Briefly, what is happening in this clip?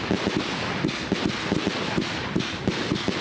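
Fireworks battery (cake) firing: a dense, continuous rattle of rapid shots and crackle.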